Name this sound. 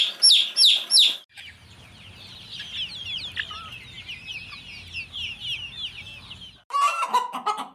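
chicken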